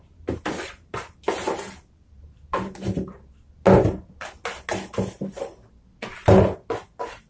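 A small cardboard box scraping and rustling in short bursts on the floor as a cat paws and pushes it, with two louder knocks, about three and a half seconds in and again about two and a half seconds later.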